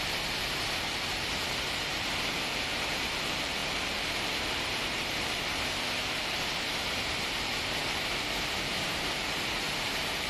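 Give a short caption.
Steady hiss and rattle of a scrap aluminium can processing line, with conveyors running and crushed cans clattering.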